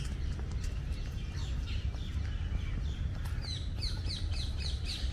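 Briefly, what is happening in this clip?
Birds chirping and calling throughout, many short notes in quick runs, over a steady low rumble.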